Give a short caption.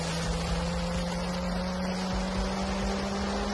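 Fighter jet's engines running on the ground: a steady rushing noise with a whine that slowly rises in pitch.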